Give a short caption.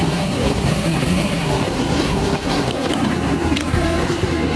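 Water jets of a Belanger Freestyler automatic car wash spraying the car, heard from inside the cabin: a steady low hum.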